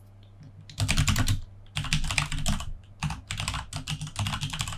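Typing on a computer keyboard: rapid keystrokes in several quick bursts, starting about a second in, as a terminal command is typed out.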